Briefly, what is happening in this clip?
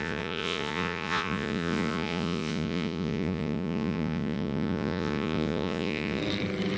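Steady engine noise from race cars running on a frozen-lake ice track.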